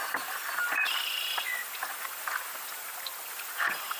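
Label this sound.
kayak paddle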